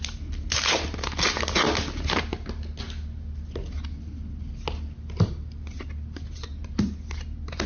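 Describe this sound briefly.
A foil trading-card booster pack being torn open and crinkled.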